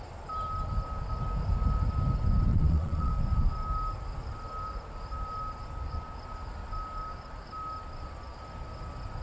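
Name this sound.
locomotive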